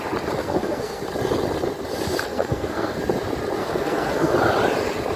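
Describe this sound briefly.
Wind rushing and buffeting over the microphone of an e-bike's handlebar camera while riding, mixed with tyre noise on the road, swelling and easing in gusts.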